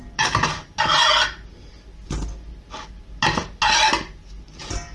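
Metal slotted turner scraping along a baking tray as baked pies are lifted off it, about half a dozen short, rasping scrapes with light metallic clinks.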